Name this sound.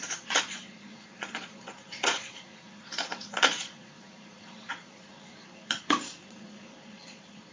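knife chopping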